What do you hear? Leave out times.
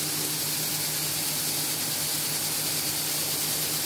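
Seed-processing machinery running steadily, a specific gravity separator with grain moving over its deck alongside a bucket elevator: a constant low hum over an even hiss.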